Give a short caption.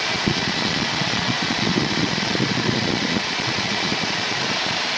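Cessna 172N's four-cylinder Lycoming engine and propeller in flight, a steady drone and hiss picked up through the headset intercom feed.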